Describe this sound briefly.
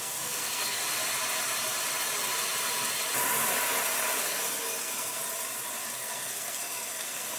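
A stream of water running from an electric instant water heater tap into a stainless steel sink.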